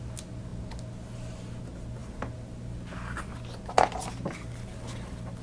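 Pages of a hardcover picture book being opened and turned: faint paper rustles and soft taps. The loudest comes about four seconds in, with another near the end, over a low steady hum.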